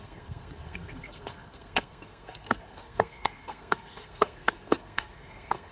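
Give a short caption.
Hatchet chopping a wooden stick held upright on a log chopping block.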